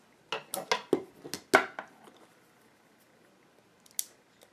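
Metal scissors rapped against a plastic Easter egg shell around cured resin, trying to crack it open: a quick run of about seven sharp knocks, then one more click near the end.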